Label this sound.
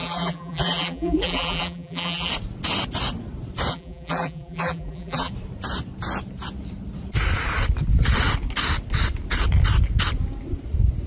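spray paint can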